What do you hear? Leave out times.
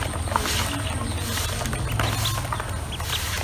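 A small flock of ducklings in a plastic basin, making short peeps and tapping their bills as they peck at feed, many quick sounds overlapping.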